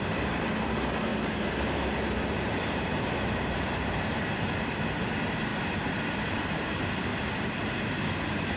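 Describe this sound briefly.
A train rolling steadily past on the track, its wheels running over the rails with a continuous rumble and some clicking and faint squealing.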